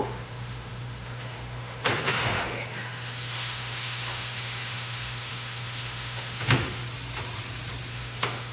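Roasting asparagus sizzling on a hot pan in an open wall oven, with a few clanks of the pan and oven rack as it is handled. A steady low hum runs underneath.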